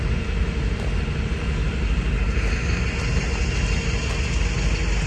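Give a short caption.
Steady outdoor street ambience: a low, even rumble with road traffic in the background and a few faint clicks.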